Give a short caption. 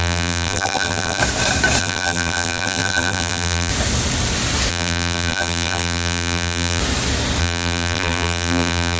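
Shallots and sliced mushrooms sautéing in butter in a stainless steel skillet on a gas burner, with a steady sizzle. Short clusters of metallic clinks and scrapes of a utensil against the pan come several times, as the mushrooms are stirred.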